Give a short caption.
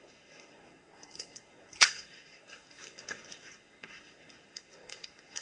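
Crisp fried puri shells for pani puri crackling and crunching as they are handled, cracked open by hand and eaten, with soft mouth and chewing noises between.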